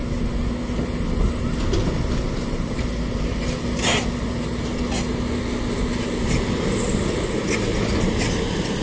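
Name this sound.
excavator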